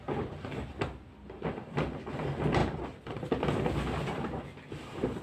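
Large plastic Primark shopping bags rustling and crinkling irregularly as clothes are rummaged through and pulled out of them.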